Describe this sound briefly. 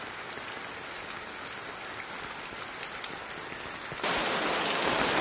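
Heavy rain falling steadily.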